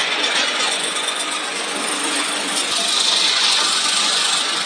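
Fried wheat-snack production line machinery running: a steady, dense mechanical noise from the conveyors and plant equipment, slightly brighter from about three seconds in.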